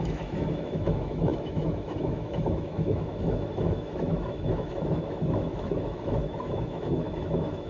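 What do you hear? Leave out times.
Siemens Siwamat XS 1060 front-loading washing machine turning its drum in a wash cycle: a steady motor whine over a loud, dense rumbling and knocking of the load and drum. The owner puts this down to the newly fitted shock absorbers, which still drum even after oiling, with their rubber pads passing on a rubbing noise.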